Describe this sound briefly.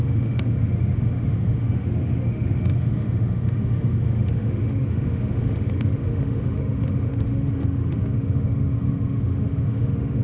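Combine harvester running steadily while harvesting, heard from inside the cab: engine and threshing machinery drone with steady tones.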